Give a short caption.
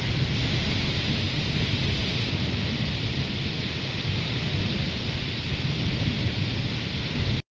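Tall waterfall falling onto rocks: a loud, steady rushing noise with a low rumble underneath.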